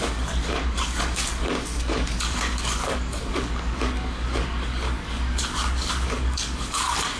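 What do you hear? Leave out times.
Close-up crunching of frosty, crumbly ice being bitten and chewed.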